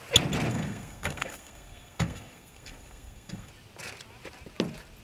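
A few knocks and thumps on a pickup truck's body and bed, the loudest about half a second in, as someone climbs into the bed over the tailgate.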